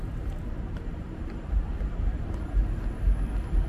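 Outdoor city street ambience: a strong, uneven low rumble, with a few faint scattered clicks.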